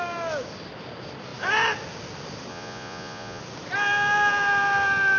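Drawn-out shouted parade-ground commands: a long call held on one slightly falling pitch that drops away at its end, a short shout about a second later, then another long held call starting about three and a half seconds in.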